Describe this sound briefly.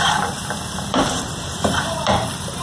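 Wooden spatula stirring cooked rice in a frying pan, scraping, with several sharp knocks of the spatula against the pan.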